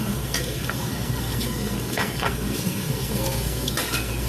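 Meat cooking on a tabletop grill plate with a steady sizzle, and several sharp clicks of utensils and dishes on the table.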